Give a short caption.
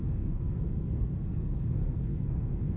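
Steady, deep rush of airflow and engine noise inside the cabin of a Boeing 777-300ER in flight, heard from a window seat beside its GE90-115B engine.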